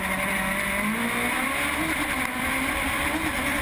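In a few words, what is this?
race car engine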